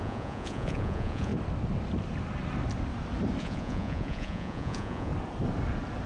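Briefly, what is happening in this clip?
Wind buffeting the microphone over the wash of surf, with scattered clicks and crunches of footsteps on rocks and pebbles.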